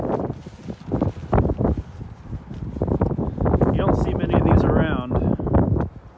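A man talking indistinctly, with handling rustles and knocks as he climbs into a pickup truck's cab.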